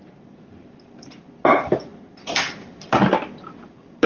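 Kitchenware knocking and clinking: a pot and food processor parts being handled and set down. Several separate sharp knocks begin about one and a half seconds in.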